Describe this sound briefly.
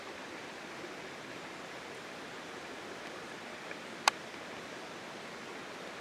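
Outdoor ambience: a steady rushing hiss.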